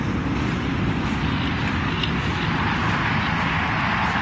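Steady drone of freeway traffic: a continuous wash of road noise with a low rumble and a hiss that swells slightly midway.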